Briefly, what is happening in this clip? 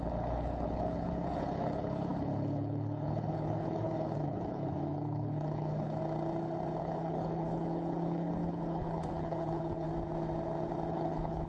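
Ford 7.3 Powerstroke turbo-diesel V8 through a straight-piped 4-inch turbo-back exhaust with no muffler.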